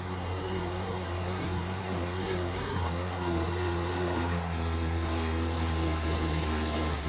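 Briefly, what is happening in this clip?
Steiger SM-325 Panther IV four-wheel-drive tractor's 11-litre Komatsu turbocharged, intercooled diesel running steadily under load while pulling a chisel plow through the soil.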